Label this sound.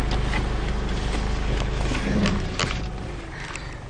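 car engine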